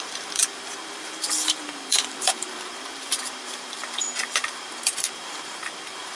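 Aluminium tripod parts of a Zomei Q555, its center column and ball head, clicking and clinking as they are fitted back together and the bottom screw is tightened. A scatter of short, sharp clicks, the two loudest a little over two seconds in.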